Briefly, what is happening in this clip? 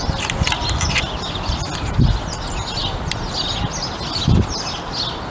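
Many small birds chirping and singing all the while, with a few brief low thuds of wind buffeting the microphone.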